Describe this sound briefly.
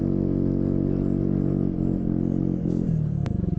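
Single-cylinder engine of a TVS Ntorq 125 scooter running through an aftermarket Akrapovic exhaust with the dB killer removed, loud and raspy.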